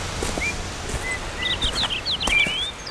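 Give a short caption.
Woodland ambience of small birds chirping.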